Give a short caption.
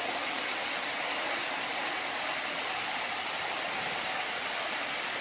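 Horizontal band sawmill running, its blade sawing lengthwise through a large log with a steady noise that changes abruptly a few times.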